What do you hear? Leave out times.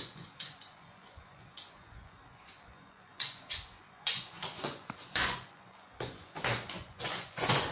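A utility knife cutting cardboard, with scattered clicks, scrapes and rustles as the cardboard is handled and trimmed.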